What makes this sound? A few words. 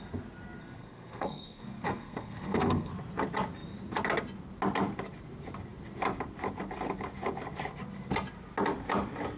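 socket wrench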